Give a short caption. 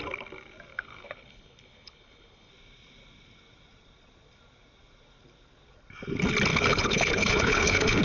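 Scuba regulator exhaust heard underwater from the diver's own mask.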